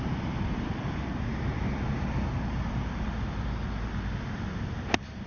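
Steady low outdoor background noise, then a single sharp click about four and a half seconds in: a 54-degree wedge striking a golf ball off the tee.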